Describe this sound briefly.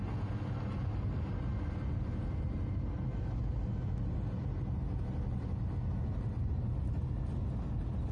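Ashok Leyland 180 HP truck's diesel engine running steadily at cruising speed, heard from inside the cab as an even low drone with road noise.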